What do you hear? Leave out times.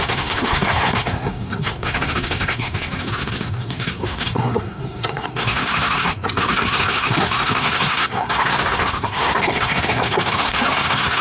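A small wire brush scrubbing a rusty perforated metal grille in a tub of soaking liquid: bristles scratching over the wet metal in repeated strokes, broken by short pauses.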